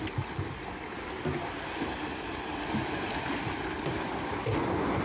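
Sea water lapping around a small open fishing boat, with wind on the microphone. There are a few faint knocks, and a sharper knock near the end is the loudest sound.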